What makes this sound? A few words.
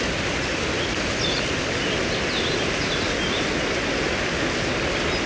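ambient noise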